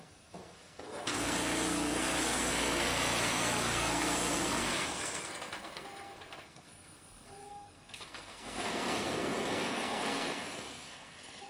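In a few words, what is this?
block press machine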